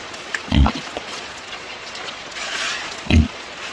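Flat stones being set down and pressed into wet mud: two short, low thuds about two and a half seconds apart.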